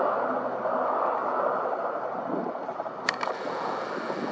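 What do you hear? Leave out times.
Aircraft engine noise, a steady rushing rumble.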